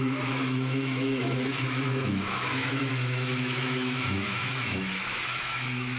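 Leaf blower running steadily at high speed, driving air under a homemade plywood hovercraft. Its pitch dips briefly twice and comes back up.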